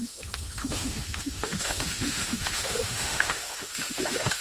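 Steel spatula mixing mashed boiled potato into spice tempering in a stainless steel kadhai: soft squelching with scrapes and many light clicks of metal on the pan.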